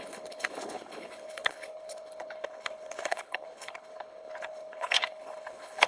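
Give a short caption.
Plastic-wrapped bundles of foam insulation board being handled and stacked off a pickup bed: scattered sharp knocks, clicks and crackles of the wrap and foam, over a steady faint whine.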